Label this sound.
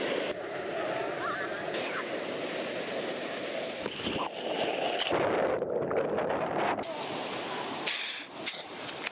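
surf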